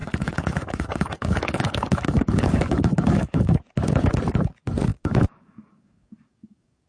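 Loud, close rustling and scraping of a book's paper pages being handled: a fast run of rubs with brief breaks, stopping abruptly about five seconds in.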